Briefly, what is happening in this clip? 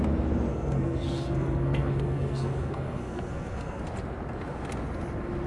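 Steady low rumble of a car heard from inside its cabin, with a few faint clicks and ticks.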